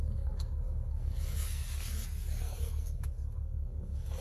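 Steady low rumble of a car driving on the road, with a brief swell of hiss in the middle.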